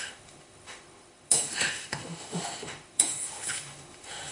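Metal utensil stirring and scraping against a salad bowl while tossing the salad, with two louder scrapes about one and a half and three seconds in.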